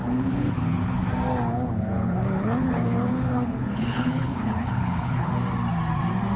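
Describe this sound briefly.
Drift cars being held at high revs through a corner, their engine notes wavering up and down as the drivers work the throttle, over a continuous tyre squeal as the cars slide sideways.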